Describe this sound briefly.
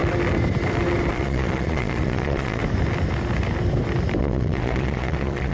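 Wind rushing hard over the microphone of a moving Royal Enfield motorcycle at highway speed, mixed with the bike's engine running and the rumble of passing traffic.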